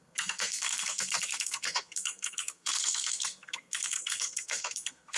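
Typing on a computer keyboard: fast runs of keystrokes starting about half a second in, broken by two short pauses.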